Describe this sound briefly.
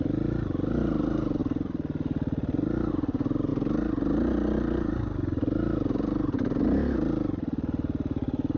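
KTM 350 EXC-F's single-cylinder four-stroke engine running under riding load, its revs rising and falling again and again with throttle and gear changes.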